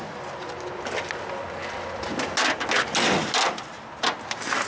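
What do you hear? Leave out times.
Metal compartment doors on a truck's utility body being handled and shut: a string of knocks and latch clicks.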